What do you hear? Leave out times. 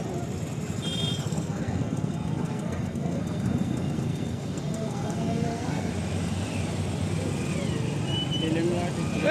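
Motor vehicle engines idling steadily, with scattered voices around them.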